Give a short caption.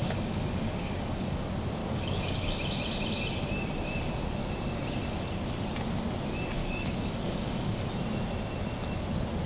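Birds singing in woodland.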